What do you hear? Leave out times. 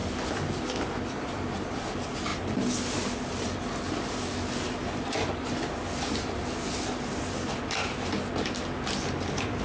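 Cardboard monitor box being handled on a table: scattered knocks and taps as it is turned over and set down, with rubbing and scraping of the cardboard.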